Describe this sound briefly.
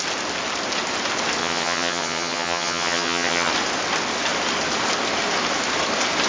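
Heavy downpour of big, fat raindrops: a dense, steady hiss of rain splashing on vehicle roofs, pavement and lawn.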